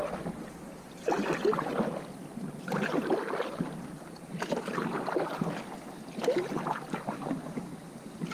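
Kayak paddle strokes in calm water: a splash and trickle of drips about every one and a half to two seconds.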